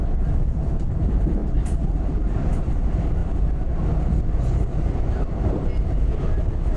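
Washington Metro train running along the track, heard from inside the railcar: a steady low rumble with a faint steady tone and a few brief clicks from the wheels.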